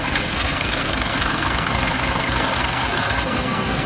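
US Coast Guard MH-65 Dolphin helicopter hovering low overhead: a loud, steady rush with the fast beat of the rotor underneath.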